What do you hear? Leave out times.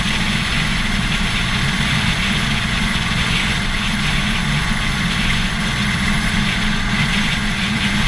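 Harley-Davidson Dyna Fat Bob's V-twin engine running steadily, heard through a camera mounted on the motorcycle, with no clear revving or gear changes.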